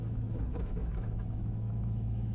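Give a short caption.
Case excavator's diesel engine running steadily while the operator digs with the bucket, heard from inside the cab. The low engine note breaks briefly a few times.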